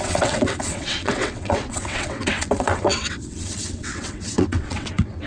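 A spoon stirring thick kimchi seasoning paste of chili flakes in a stainless steel bowl. The utensil makes irregular scrapes and knocks against the bowl, in small clusters, with the sharpest knock about four and a half seconds in.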